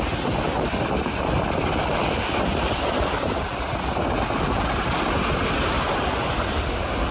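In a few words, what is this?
wind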